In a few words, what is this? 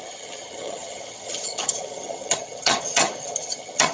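hammer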